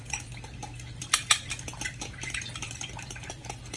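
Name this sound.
spoon stirring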